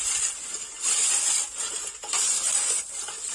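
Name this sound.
wheel weeder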